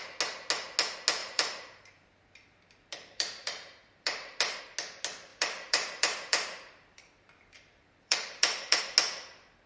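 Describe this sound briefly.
Small hammer tapping brass pins into the wooden head and lever of a cam clamp.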